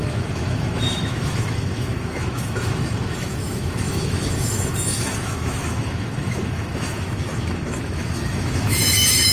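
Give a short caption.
Double-stack intermodal well cars rolling past with a steady low rumble.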